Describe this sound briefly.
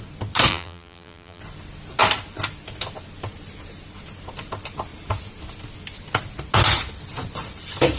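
Plastic snap clips of an Acer Aspire 3 A315 laptop's bottom case clicking loose one after another as the case is pried open with a thin pry tool. Irregular sharp clicks and snaps with light scraping and handling between them.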